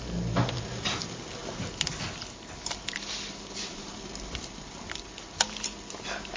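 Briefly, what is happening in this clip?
A spoon stirring thick beetroot-and-vegetable soup in an enamelled cast-iron pot.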